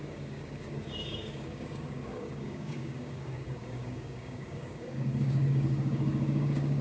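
A low, steady motor hum that grows clearly louder for about two seconds near the end, with a brief high beep about a second in.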